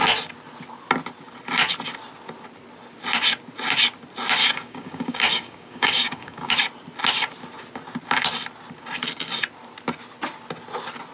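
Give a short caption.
Kitchen knife slicing shallots directly on a stone countertop.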